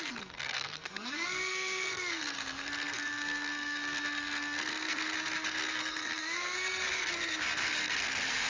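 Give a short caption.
Small high-revving engine running close to the microphone.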